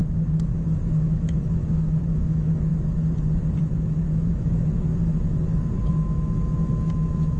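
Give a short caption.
Airbus A380 cabin noise on approach: a steady rumble of the engines and the air rushing past the airframe, with the flaps out.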